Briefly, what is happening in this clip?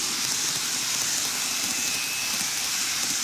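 N-gauge model trains running on curved track: a steady, high-pitched whirring hiss from their small motors and wheels on the rails.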